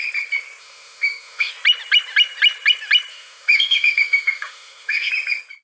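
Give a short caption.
Bald eagle calling: a string of high, thin chittering and piping notes in quick runs with short gaps between them.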